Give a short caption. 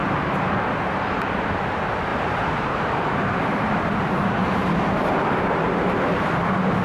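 Steady jet and ground-vehicle noise on an airport apron, with a low engine hum underneath.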